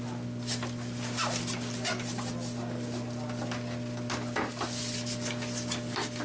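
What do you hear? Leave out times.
Rustling of the Dream On Me bassinet's fabric as its metal frame pieces are handled and pushed into place.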